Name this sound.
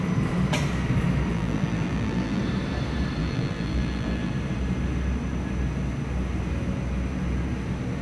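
jet engine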